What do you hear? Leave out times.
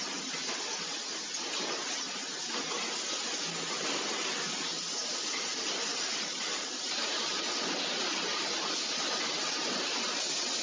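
Automatic steel paint pail production line running: a steady machine hiss with frequent clicks and clanks from the pails and the pressing heads.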